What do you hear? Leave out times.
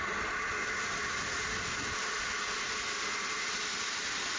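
Steam locomotive standing ready to depart, hissing steam steadily.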